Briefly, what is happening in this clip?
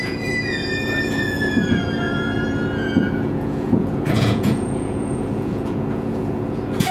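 KiHa 220 diesel railcar braking to a stop.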